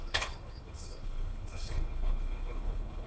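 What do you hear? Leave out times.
Kitchen knife cutting through red onion halves on a tray.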